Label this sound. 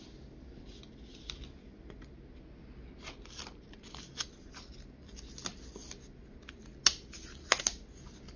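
tape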